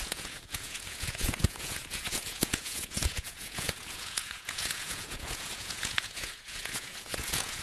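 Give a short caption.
Squared paper crinkling and crackling continuously with many small snaps, as a crumpled paper ball is unfolded and folded into an origami rose.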